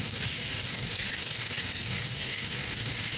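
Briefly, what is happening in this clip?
Rows of ground-level spray fountain jets splashing onto wet paving stones: a steady hiss of falling water that grows gradually louder as the jets rise higher.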